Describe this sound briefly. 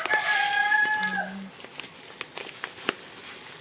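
Foil food packet crinkling and crackling as it is handled and emptied into a pan.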